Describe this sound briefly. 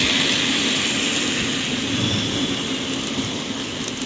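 N scale model trains running on their track.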